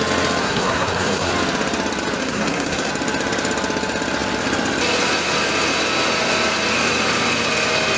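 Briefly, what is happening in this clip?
Several backpack motorized mist-blower sprayers, each driven by a small two-stroke engine, running together at speed.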